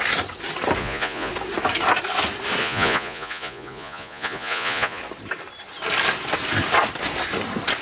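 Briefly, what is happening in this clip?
Wild boar chewing and crunching fresh banana stems and leaves, with repeated crisp snaps and leaf rustling as it roots through the pile.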